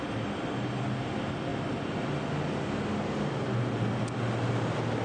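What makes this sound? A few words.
siren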